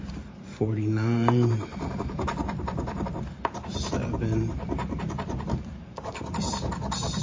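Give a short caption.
A coin scratching the latex coating off a paper scratch-off lottery ticket in quick, repeated rasping strokes.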